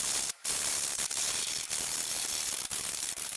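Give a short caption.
Stanley knife blade shaving and scraping a small wooden lure body.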